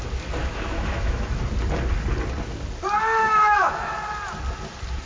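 Rain falling steadily with a deep, continuous rumble of thunder. About three seconds in, a man shouts a short phrase over it.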